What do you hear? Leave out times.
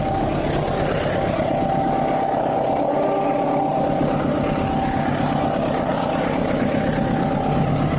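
Passenger train running away on the rails, its carriages rolling with a steady rumble and wheel clatter, with a thin steady whine coming and going in it.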